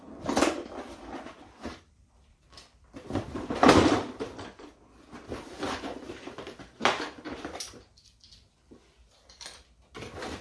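Cardboard appliance box being handled and shifted on a lap: a series of rustles, scrapes and bumps, the loudest about three and a half seconds in.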